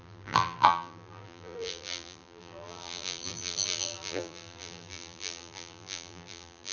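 Granulated sugar pouring from a plastic jar into an empty metal kadai: a gritty hiss of grains pattering onto the metal, strongest in the middle of the pour and thinning toward the end. Two sharp clicks come just under a second in as the jar is handled.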